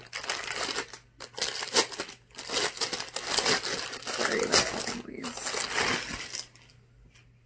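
Clear plastic packaging bag around a sweater crinkling and rustling as it is handled and opened, in a run of bursts that stops about six and a half seconds in.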